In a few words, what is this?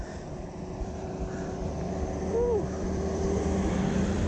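bus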